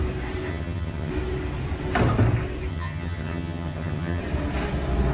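Steady low rumble of a commercial gas wok burner, with two short clatters of kitchen work, one about two seconds in and one near the end.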